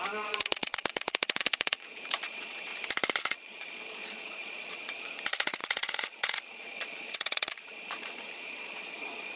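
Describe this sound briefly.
Metalwork on a stainless steel tube railing.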